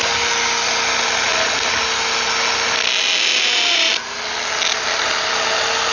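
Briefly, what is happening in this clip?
Handheld power drill with a masonry bit running steadily against hard stabilized compressed earth block, a steady motor whine over grinding, to cut a recess for an electrical box.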